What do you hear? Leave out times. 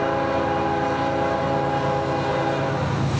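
Diesel freight locomotives sounding multi-note chord horns at grade crossings. Norfolk Southern locomotives pass with repeated long blasts.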